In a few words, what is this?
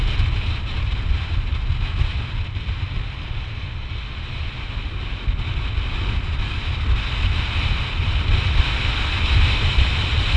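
wind noise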